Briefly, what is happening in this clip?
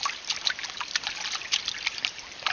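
Shallow water splashing and sloshing in a plastic paddling pool as a puppy moves about in it, in bursts of quick little splashes separated by short pauses.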